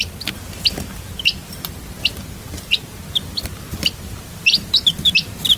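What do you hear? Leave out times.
Chabo bantam chicks peeping continuously in quick, short, high cheeps, with a hen clucking low now and then among them.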